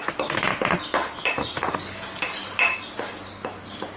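A spoon scraping and tapping against a small plate as spices are knocked off into a pan: a quick run of clicks in the first second, then scattered light taps and one short clink.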